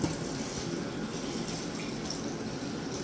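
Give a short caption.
Vegetable broth pouring from a measuring jug into a pot of fried onions and pumpkin, a steady stream of liquid splashing in.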